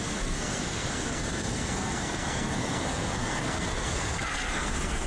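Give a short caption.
Ocean surf washing on the beach with wind buffeting the microphone: a steady rushing that rises and falls.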